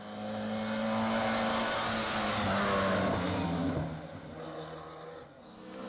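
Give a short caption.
Hillclimb race cars driven flat out one after another, their engines revving hard and dropping in pitch at each gear change or lift for a bend. The sound swells loud as each car passes and fades as it climbs away.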